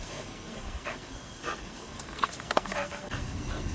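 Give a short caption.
Dog panting as it runs about on grass.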